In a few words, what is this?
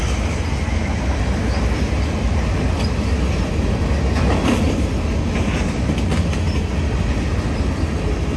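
freight train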